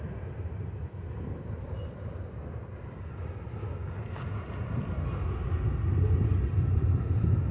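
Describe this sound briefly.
Freight cars of a BNSF manifest train rolling past on a curve.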